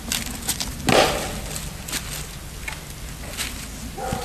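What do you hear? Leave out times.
Split firewood knocking and thunking as pieces are pulled from a log pile and handled, with footsteps.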